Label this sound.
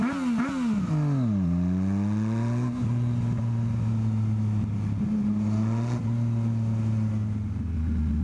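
motorcycle engine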